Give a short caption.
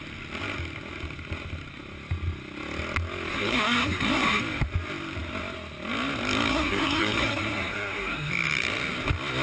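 Racing quad's engine revving hard, its pitch rising and dropping again and again as the throttle is worked, heard through a helmet-mounted camera, with knocks and clatter from the bumps.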